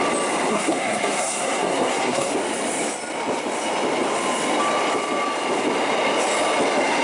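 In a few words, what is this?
passenger train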